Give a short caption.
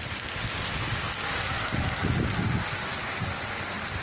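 Heavy rain pouring steadily, a dense hiss of rain on the street and surfaces.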